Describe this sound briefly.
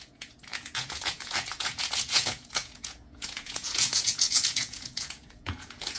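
A knife sawing through the sealed plastic wrapper of a block of cheese in a rapid run of scraping strokes, with a few short pauses.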